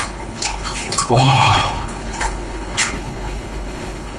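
A person chewing a bite of flour-coated pan-fried chicken thigh: scattered crisp chewing clicks, with one short, louder burst a little over a second in.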